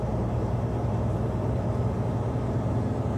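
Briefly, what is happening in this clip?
Heavy truck's diesel engine and road noise inside the cab while driving, a steady low drone. The engine's low hum eases off slightly just as it begins.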